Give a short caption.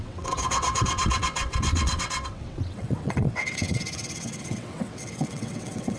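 An engine valve being lapped by hand into its seat in a Series 2A Land Rover cylinder head, a lapping stick twisted rapidly back and forth so the worn valve grinds against the seat: a gritty rubbing rasp in two long spells of fast strokes.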